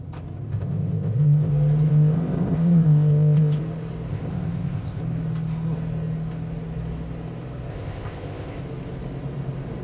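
V8 Supercar's V8 engine heard from inside the cabin, revving up twice in the first four seconds, then running steadily as the car rolls at low speed. Scattered sharp clicks are heard over it.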